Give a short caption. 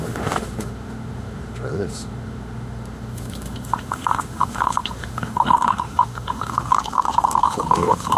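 Orange LaCroix sparkling water poured from a can into a glass measuring cup.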